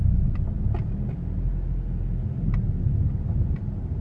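2005 Volkswagen Golf petrol engine idling steadily, heard from inside the cabin, with a few faint clicks.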